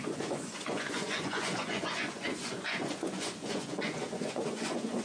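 Norwich terrier puppies at play, panting in quick breaths among irregular short scuffling noises.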